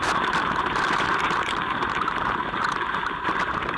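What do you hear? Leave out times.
Mountain bike rolling over a loose gravel track, picked up by a camera mounted on the bike: a steady noisy rattle of tyres crunching stones and the frame jolting.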